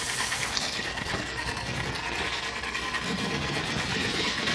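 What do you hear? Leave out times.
Boat engine running steadily.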